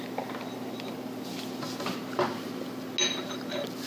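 A metal yoyo clinking as it is handled and put down on a hard countertop: a couple of small clicks and one sharp clink a little past three seconds in, ringing briefly.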